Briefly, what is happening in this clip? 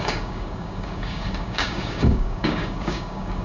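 Scattered light knocks, clicks and rustles of things being handled on a wooden desk.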